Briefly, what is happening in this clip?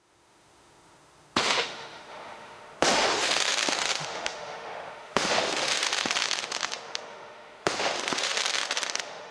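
Royal Fireworks 'Sound of Stars' RFC 1436 fireworks cake with 25 mm tubes firing shot after shot.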